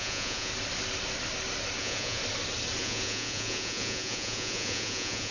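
Car engine idling with the air-conditioning compressor engaged during an AC recharge: a steady rushing noise over a low hum, unchanging throughout.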